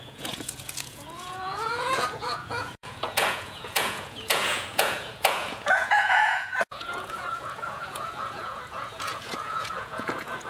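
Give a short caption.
A rooster crowing several times, long drawn-out crows with hens clucking between them.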